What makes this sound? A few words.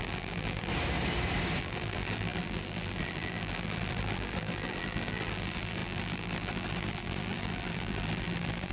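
subway train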